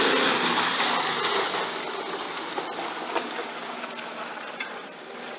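Nissan Patrol GR 4x4's engine running as it drives away along a dirt track, loudest at first and fading steadily as it moves off.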